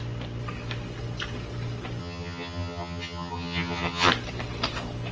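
Close-miked eating sounds of corn on the cob: scattered wet mouth clicks while chewing, and a louder bite into the kernels about three and a half seconds in, over a low steady hum.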